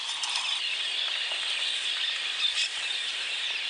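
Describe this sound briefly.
Rainforest ambience: a steady, high-pitched insect chorus.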